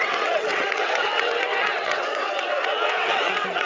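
A large crowd of men shouting and calling out at once, many voices overlapping into a steady din, as they grapple to push over a festival float.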